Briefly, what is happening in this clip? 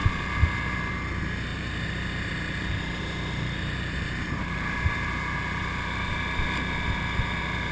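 Electrofishing boat running with a steady mechanical hum, with irregular low thumps on the microphone throughout.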